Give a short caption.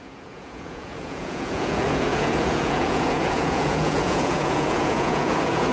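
R62A subway train pulling out of the station.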